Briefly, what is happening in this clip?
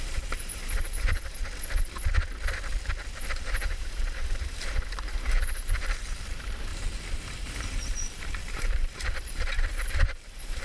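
Mountain bike ridden fast down a rough singletrail: wind buffeting the handlebar camera's microphone, tyres rolling over stones and roots, and the bike rattling and knocking over the bumps.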